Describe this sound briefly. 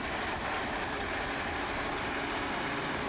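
Shantui DH17B2 bulldozer's diesel engine running steadily and loudly.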